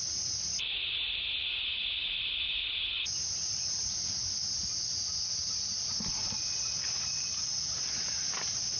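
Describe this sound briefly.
Insects shrilling in a steady, high-pitched drone, with a few faint clicks and rustles.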